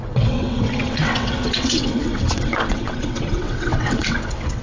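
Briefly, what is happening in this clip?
Tap water running into a bathroom sink while hands are washed under it, with scattered splashes and drips and a faint steady hum from the tap.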